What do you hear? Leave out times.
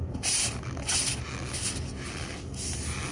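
Irregular rubbing and scraping from close handling of a plastic cornstarch tub and from eating the dry cornstarch, with a couple of sharp clicks and a steady low hum underneath.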